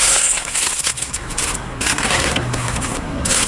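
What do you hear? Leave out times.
Rustling and clicking of a paper takeout bag and food containers being carried and handled.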